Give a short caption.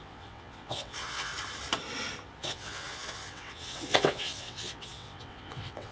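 Cardstock rustling and sliding under a hand while thread is drawn through its punched holes: several short scratchy swishes and a few light taps.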